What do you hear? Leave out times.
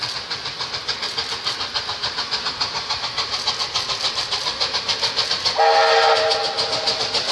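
Steam locomotive whistle.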